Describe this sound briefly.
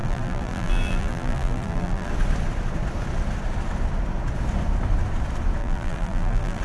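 Inside a Mahindra Bolero at highway speed.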